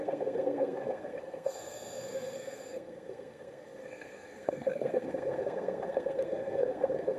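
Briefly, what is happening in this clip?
Scuba diver breathing through a regulator underwater: a short hiss on each inhale.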